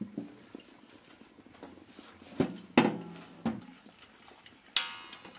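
Knocks and metal clatter from an old countertop toaster oven being handled on the ground: several thumps of its sheet-metal casing, the loudest a little after two and a half seconds in. About four and a half seconds in comes a short ringing metallic rattle as its glass door is swung open.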